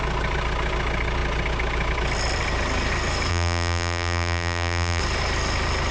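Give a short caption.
Truck engine idling steadily at close range.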